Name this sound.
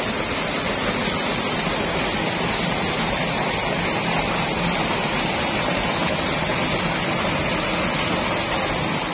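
waterfall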